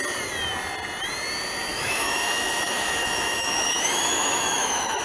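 Electric ducted fan of a Freewing F-86 Sabre RC jet whining as it taxis on the ground. Its pitch dips about half a second in, rises twice and falls again near the end as the throttle is worked.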